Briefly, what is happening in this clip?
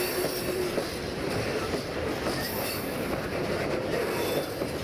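Freight train of open box wagons rolling past close by: a steady rumble of steel wheels on rail, with clicks over the rail joints and points and brief wheel squeals.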